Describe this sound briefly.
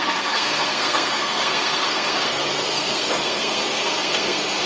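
Semi-automatic auger powder filling machine and its screw conveyor running: a loud, steady mechanical whir.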